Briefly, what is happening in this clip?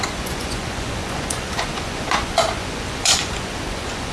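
Small screwdriver turning a body-shell screw out of the underframe of a Heljan O gauge Class 45 model locomotive.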